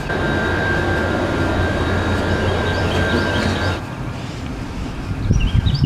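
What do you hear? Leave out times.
Outdoor morning ambience with small birds chirping.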